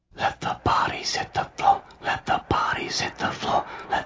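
Indistinct low voices talking, with a couple of sharp knocks.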